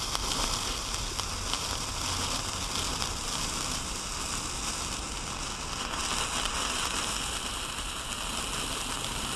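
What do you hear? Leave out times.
Red falling-leaf firework fuse burning down after ignition: a loud flare as it lights.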